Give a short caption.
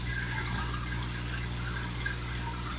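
Saltwater aquarium's air bubbles and circulating water, a faint continuous fizzing and trickling, over the steady low hum of the tank's pump.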